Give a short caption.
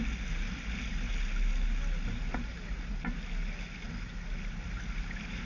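Water rushing along the hull of a sailboat moving under sail, over a steady low rumble, with a few faint clicks scattered through it.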